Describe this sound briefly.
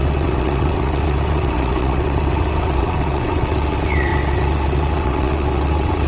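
Vehicle engine idling, a steady low hum that stays even throughout.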